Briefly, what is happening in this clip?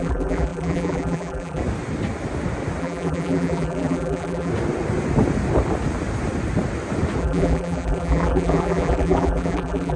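Wind buffeting the microphone, a steady low rumbling noise.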